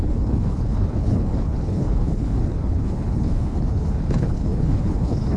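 Steady wind rumble on the microphone of a camera on a moving motorcycle, mixed with the bike's road and engine noise as it rides along.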